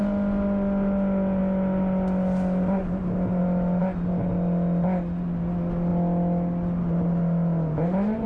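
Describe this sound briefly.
Honda S2000's four-cylinder VTEC engine, through an aftermarket Varex exhaust, pulling at a steady note while cruising at highway speed, heard from inside the cabin over tyre and wind noise.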